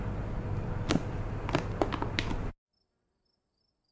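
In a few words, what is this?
cat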